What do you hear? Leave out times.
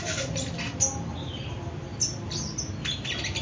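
A caged little spiderhunter (sogok ontong) hopping and fluttering about its cage: quick clicks and wing flutters, with short high chirps.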